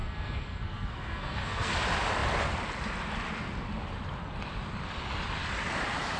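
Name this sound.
lake waves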